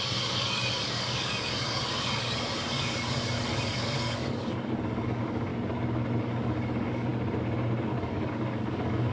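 Metal lathe running steadily, its motor and gearing humming as a large piston casting turns in the chuck. The bright hiss drops away abruptly about four seconds in, while the hum carries on.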